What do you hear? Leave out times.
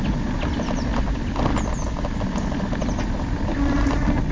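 E-bike riding on a dirt trail: a steady low rumble of tyres and wind on the microphone.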